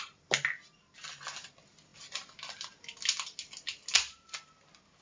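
Irregular run of sharp clicks, taps and short rustling scrapes from kitchen items being handled, with the loudest knock a little past three and a half seconds in.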